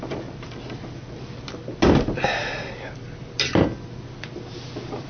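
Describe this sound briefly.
Plastic knobs being pulled off a DJ mixer's control shafts and dropped into a stainless steel parts tray.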